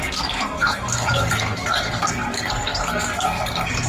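Water from a wall tap dripping and trickling into a metal pot already full of water: a quick, irregular patter of small drips.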